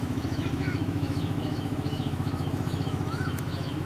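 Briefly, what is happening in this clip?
Steady low drone of an engine running at idle, with a few faint short chirps above it.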